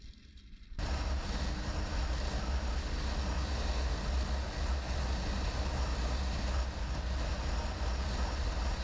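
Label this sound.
snowmobile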